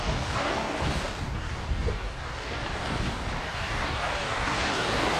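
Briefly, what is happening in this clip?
Small sea waves washing in and out between low rocks onto a sandy shore, in slow swells, with wind rumbling on the microphone.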